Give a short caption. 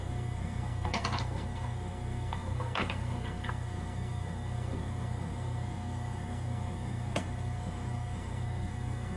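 Steady low electrical hum with a few sparse light clicks and taps.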